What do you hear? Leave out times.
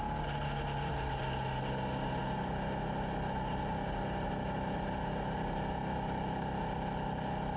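Formula Vee race car's air-cooled Volkswagen flat-four engine running hard at high revs.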